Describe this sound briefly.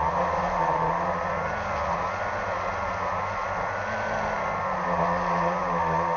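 Quadcopter drone's electric motors and propellers whining close to its onboard camera, the pitch wavering up and down as it manoeuvres low.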